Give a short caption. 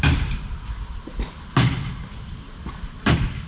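Wind rumbling on the action camera's microphone.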